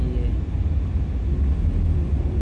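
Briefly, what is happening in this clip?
Steady low engine and road rumble heard inside a moving coach bus.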